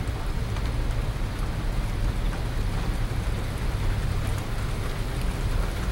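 Steady rain from a small thunderstorm, recorded binaurally: an even hiss with scattered ticks of individual drops, over a low steady rumble.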